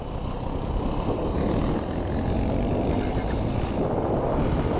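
Wind rushing and buffeting over a helmet-mounted microphone on a moving motorcycle, a steady dense rumble with a hiss above it.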